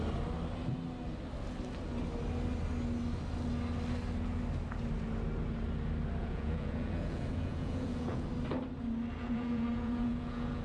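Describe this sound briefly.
Volvo EC220 tracked excavator's diesel engine running steadily under load, with a higher tone that rises and falls as the boom and bucket move. Scattered knocks and scrapes come from the bucket working loose soil into the trench.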